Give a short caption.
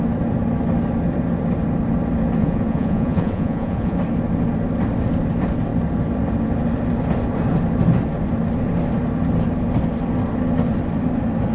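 JR Shikoku 2000 series diesel railcar running, heard from inside the car: a steady engine hum with scattered sharp clicks and knocks.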